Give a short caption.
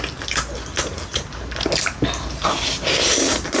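Close-miked eating sounds: a person biting and chewing tender pork off back-bones from gamja-tang (pork back-bone stew).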